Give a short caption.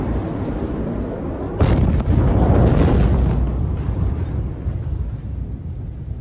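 Blast wave of the Beirut port ammonium nitrate explosion reaching the microphone.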